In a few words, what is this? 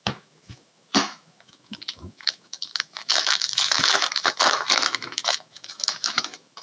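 card pack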